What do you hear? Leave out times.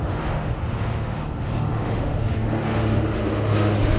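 De Havilland Dragon Rapide's two propeller-driven piston engines droning steadily in flight.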